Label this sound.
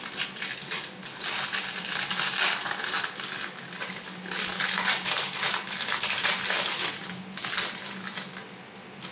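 plastic packet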